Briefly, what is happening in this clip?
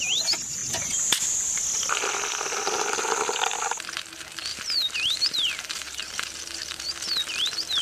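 A bird chirping again and again in short rising-and-falling calls over a steady rush of running stream water, with scattered clicks and clatter of cooking and eating.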